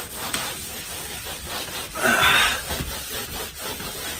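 A handheld eraser rubbing across a chalkboard in wiping strokes, with one louder stroke a little past halfway.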